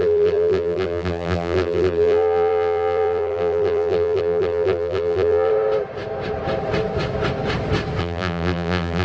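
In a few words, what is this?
steam locomotive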